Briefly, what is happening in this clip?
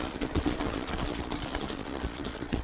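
Mountain bike rolling fast down a rough dirt singletrack: tyres crunching over dirt and rock with frequent knocks and rattles from the bike, over a steady hum and rushing wind noise.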